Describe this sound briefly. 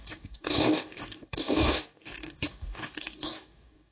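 Close-miked mouth sounds of a person eating spicy instant stir-fried noodles: wet slurping and chewing.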